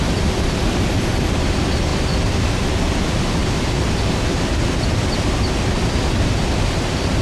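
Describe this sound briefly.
Steady, even rush of flowing water with no breaks, with faint high chirps now and then.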